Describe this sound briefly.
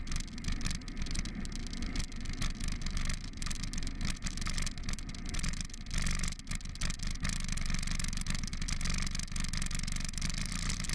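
Wind rushing over the microphone of a camera riding on a bicycle along a paved cycle path, with a constant rattle from the ride, and car traffic on the road alongside.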